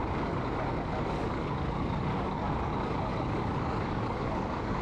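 Mercedes-Benz OC 500 RF coach's rear-mounted six-cylinder diesel engine running steadily as the bus pulls away slowly and passes close by.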